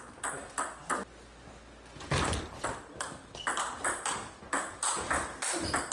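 Table tennis ball being hit back and forth, sharp clicks off the paddles and table in a rally. There is a lull of about a second early on, then a quick, steady run of clicks.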